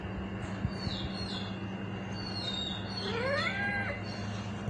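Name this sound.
cat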